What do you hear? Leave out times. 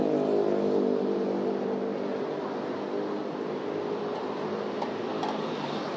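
Street traffic.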